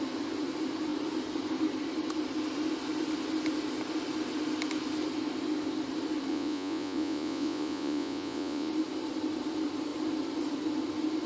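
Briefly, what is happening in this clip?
Kitchen range hood extractor fan running with a steady, even whir that does not change.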